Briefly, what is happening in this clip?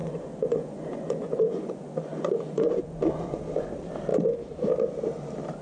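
Handling of a grey PVC electrical box while a conduit connector is fitted into its back.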